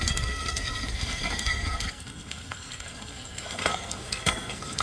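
Black poly drop pipe being drawn up through the wheels of a pipe-pulling roller rig as a submersible well pump is pulled. The rollers give a faint steady high squeal over a rumble, with scattered ticks and clinks. The squeal and rumble stop about two seconds in, leaving only light clicks.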